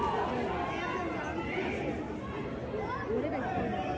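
Chatter of many overlapping voices from a crowd of spectators in a large hall, none standing out clearly.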